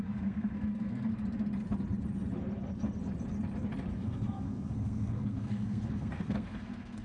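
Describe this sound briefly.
Bobsled roller coaster ride.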